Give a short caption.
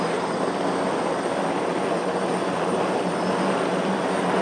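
Helicopter hovering close overhead on a rooftop air-conditioner lift, its rotor and engine noise loud and steady, with a thin high whine held over it.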